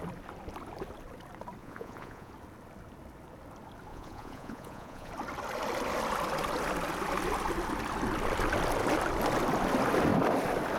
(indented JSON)
{
  "title": "Brett Avenue, Takapuna, Auckland, New Zealand - Quiet ocean water",
  "date": "2020-08-26 14:12:00",
  "description": "Directional microphone, on the edge of lava field and the sea",
  "latitude": "-36.78",
  "longitude": "174.78",
  "timezone": "Pacific/Auckland"
}